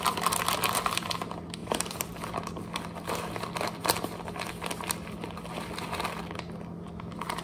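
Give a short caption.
Plastic bag of shredded coconut flakes crinkling and rustling as it is handled and shaken out, over a faint steady low hum.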